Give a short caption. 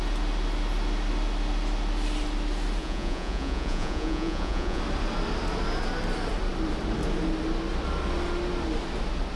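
Interior sound of a 2015 Gillig Advantage transit bus: a low engine rumble with a steady hum while it idles.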